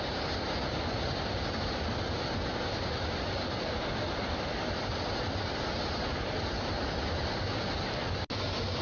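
Steady, even rush of flowing stream water, with a momentary dropout about a second before the end.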